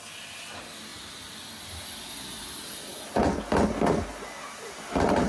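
Numatic Hetty tub vacuum cleaner switched on, its motor starting and running steadily with a faint high whine. About three and a half seconds in, and again near the end, come loud short noisy bursts as deflated balloons are sucked into the floor tool and hose.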